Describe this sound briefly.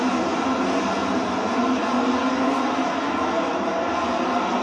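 Harrier jump jet's Pegasus turbofan running steadily as the jet hovers, a continuous loud jet noise.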